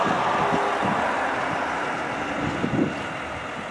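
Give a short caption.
DB Class 628 diesel multiple units, several sets coupled together, moving past with their underfloor diesel engines running and wheels rolling on the rails.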